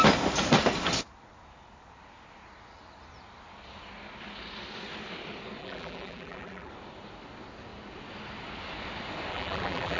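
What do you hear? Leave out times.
GWR Hall-class 4-6-0 steam locomotive working close by.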